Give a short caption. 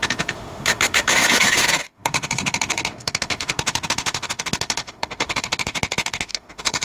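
Runs of rapid hand-tool strikes on a knife lying on a wooden block, with short pauses between them.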